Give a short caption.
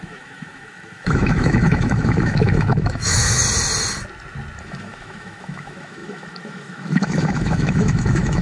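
A diver breathing through a scuba regulator underwater.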